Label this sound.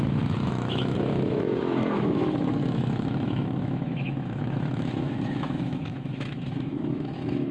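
engine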